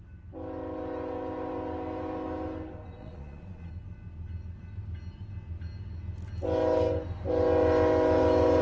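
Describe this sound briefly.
Union Pacific GE ES44AC-H diesel-electric locomotive approaching, its low rumble growing steadily louder. Its multi-note air horn sounds the grade-crossing signal: two long blasts, one short, and one final long one.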